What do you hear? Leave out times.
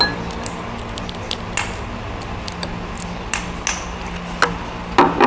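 Metal spoon clinking against small ceramic dipping bowls and a plate: about nine sharp, irregular taps, some with a brief ring, over a low steady hum.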